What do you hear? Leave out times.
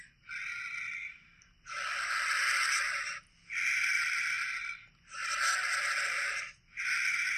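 Paced breathwork breathing.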